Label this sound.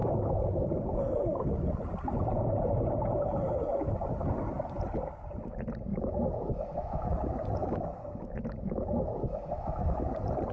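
underwater bubbling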